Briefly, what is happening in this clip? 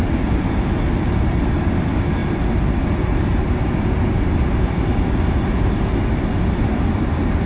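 Kawasaki M9 electric railcars standing at a station platform, giving a steady low hum and rumble.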